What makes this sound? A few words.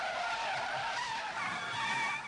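car tyres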